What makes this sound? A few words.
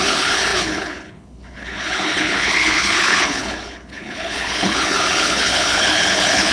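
toy motor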